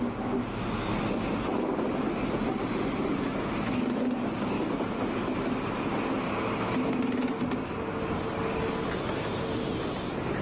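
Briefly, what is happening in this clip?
HST passenger train running along the rails.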